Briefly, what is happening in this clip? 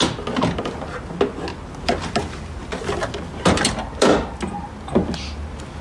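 Hard plastic frunk tub being lifted out of a car's front compartment: a string of short knocks and clacks of plastic against the car body.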